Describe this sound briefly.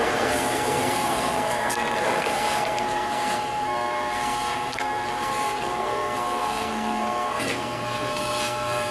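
Corded electric hair clippers buzzing steadily as they shave a head close to the scalp.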